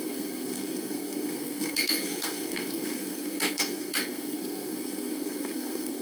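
A cat crunching a piece of dry, uncooked pasta: sharp, crisp cracks in two short bursts, three of them about two seconds in and three more about a second and a half later.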